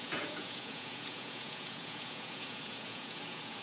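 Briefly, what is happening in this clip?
Shrimp frying in olive oil and butter in a nonstick pan, a steady sizzle.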